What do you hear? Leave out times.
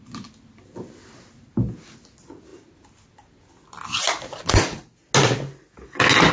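Hands working with stamping tools: faint ticks and rustles.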